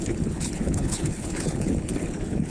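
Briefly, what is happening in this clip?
Mountain bike clattering over a rough dirt trail: irregular rattles and knocks from the frame and wheels over a steady low rumble.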